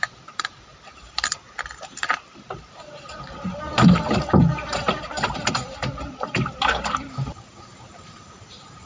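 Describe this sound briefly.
Scattered clicks and knocks of handling in a small wooden boat while a caught fish is unhooked.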